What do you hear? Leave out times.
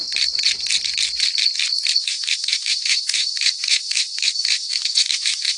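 Insects chirping in a fast, steady pulse.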